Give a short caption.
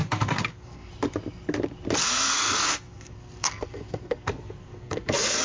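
Cordless drill-driver with a Torx 20 bit backing screws out of a plastic vacuum cleaner housing.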